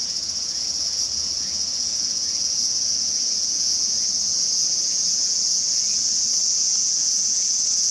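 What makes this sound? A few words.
insects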